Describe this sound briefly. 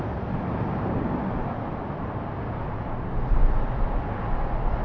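Traffic noise and wind on a bike-mounted camera's microphone.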